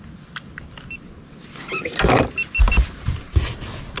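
Camera handling noise as the camera is picked up and moved: irregular rubbing and knocks, the loudest just past two seconds in, with more knocks over the next two seconds.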